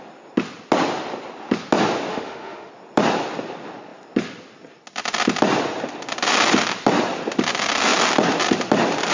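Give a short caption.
Bomb Squad 200-gram, 25-shot firework cake firing its shots one after another: loud sharp bangs, each with a fading tail.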